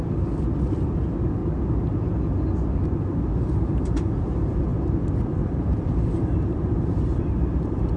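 Airbus A320neo cabin noise heard from an economy seat: a steady, even low rumble of engines and airflow, with a faint click about four seconds in.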